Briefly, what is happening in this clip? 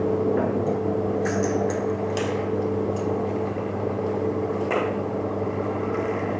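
A machine running with a steady hum in a workshop.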